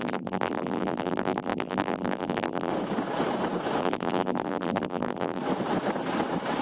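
Strong gusty wind buffeting the microphone: a loud, steady rush broken by many short crackling pops.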